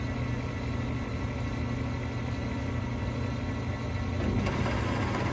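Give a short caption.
Precision Matthews metal lathe running steadily while single-point threading an Acme lead screw with a carbide insert.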